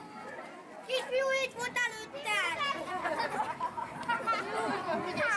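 Children's voices calling out and chattering during a playground game, several high-pitched voices overlapping, with louder shouts about half a second in and again near the end.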